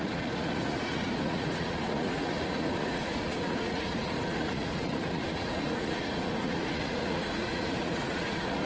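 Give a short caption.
Loaded covered hopper cars of a freight train rolling steadily past, wheels clacking over the rail joints, with steady high tones running through the rumble.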